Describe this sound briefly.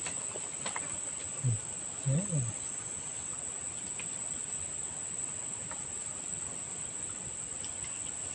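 Steady, high-pitched drone of insects calling without a break.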